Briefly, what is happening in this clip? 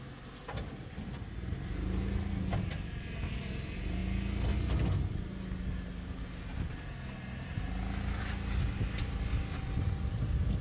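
Jeep Wrangler engine rock-crawling at low speed, its revs rising and falling in short bursts, with a few sharp knocks.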